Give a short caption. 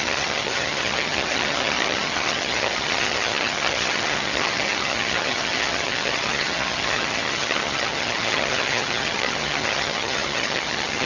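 Steady rain falling on a corrugated zinc (tin) roof, a dense, even patter and hiss with no thunder or single knocks.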